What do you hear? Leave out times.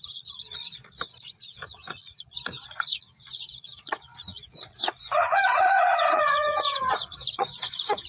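Day-old native chicken chicks peeping continuously in a fast, high-pitched chorus.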